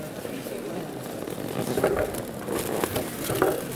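Inflated balloons rubbing against each other and the container as they are forced into a crowded container of liquid nitrogen: an irregular, low-level rustle.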